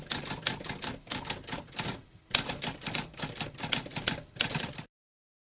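Typewriter keys typing in a rapid run of clicks, with a brief pause about two seconds in, stopping abruptly about four and a half seconds in.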